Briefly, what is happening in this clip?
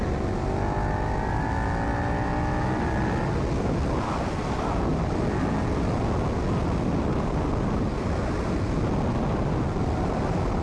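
Steady wind noise buffeting the microphone of a moving motorcycle.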